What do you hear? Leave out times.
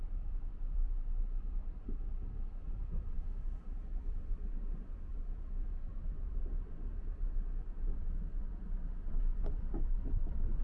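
Steady low rumble of an Amtrak passenger train rolling along, heard from inside the car.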